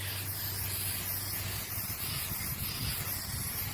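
Aerosol spray-paint can spraying onto nylon umbrella fabric, a steady, unbroken hiss.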